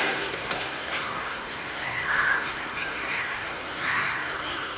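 Crows cawing several times in the background, the loudest call about two and a half seconds in. A short rustle and two light clicks come within the first second.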